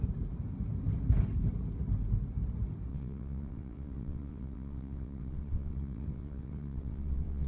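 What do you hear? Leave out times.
Moving car heard from inside the cabin: a steady low rumble of engine and road noise, with a faint engine hum that rises and falls.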